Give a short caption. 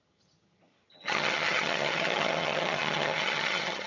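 Power saw cutting through a deer feeder's leg to shorten it, running in three loud stretches with short pauses between.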